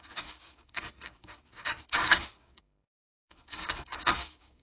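Fountain pen nib scratching on paper as a signature is written in quick strokes. Faint, with the strongest strokes about two seconds in and a short pause just before the last few strokes.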